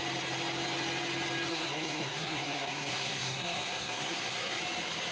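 Band sawmill running and sawing a mahogany log: a loud, steady machine hum with the hiss of the blade in the wood. The hum changes pitch about three seconds in.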